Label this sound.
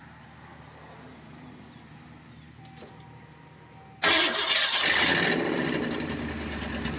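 car exhaust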